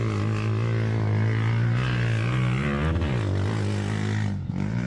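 Motorcycle-sidecar tricycle engine running hard at high revs. The revs dip and climb back twice, about three seconds in and again near the end, as the throttle is eased off and opened again.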